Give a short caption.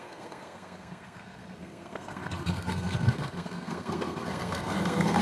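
Miniature garden-railway train running on the track.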